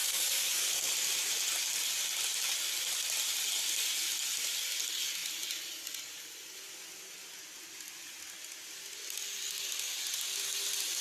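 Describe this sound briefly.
N-gauge Keikyu model trains running past on the layout's track, giving a steady high-pitched rushing hiss of wheels and motor.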